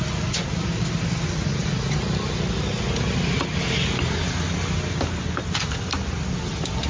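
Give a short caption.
Cleaver chopping roast meat on a chopping block: single sharp strikes here and there.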